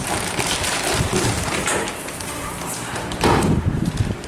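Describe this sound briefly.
Plastic wrapping crinkling and a cardboard box rustling as a small engine is unpacked by hand: irregular crackling, with a few louder bumps.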